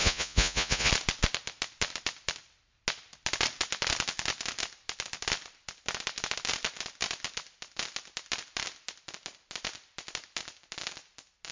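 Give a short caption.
Crackling whip firework hung beneath a sky lantern, its burning cord firing off dense, rapid crackling pops in long bursts with a few short breaks. The crackle grows somewhat fainter as the lantern climbs away.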